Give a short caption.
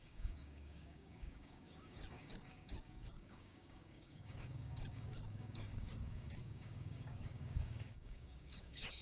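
Kemade (cigen jawa) calling.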